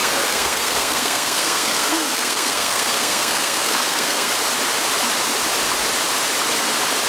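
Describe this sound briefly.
Steady rush of a waterfall.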